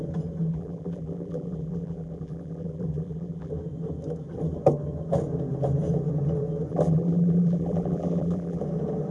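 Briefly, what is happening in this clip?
Electric tram running along track: a steady hum and rumble of the motors, gears and wheels.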